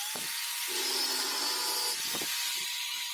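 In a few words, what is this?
angle grinder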